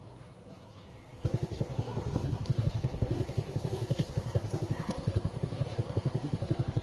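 An engine running with a fast, even putter, faint at first, then much louder about one and a half seconds in, cutting off abruptly near the end.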